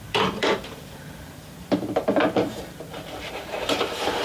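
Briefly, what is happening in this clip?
Hard plastic clicks, knocks and scraping as a Bernina sewing machine's slide-on extension table is handled and slid into place around the free arm.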